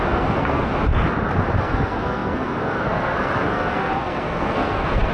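Steady rush of whitewater on the Main Salmon River running high, about 20,000 cfs.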